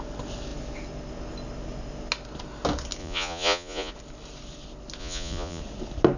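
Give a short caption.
Small glass bottles and shot glasses clinking and knocking as they are handled and set down on a table, in three short clusters of clicks. A steady low hum runs underneath.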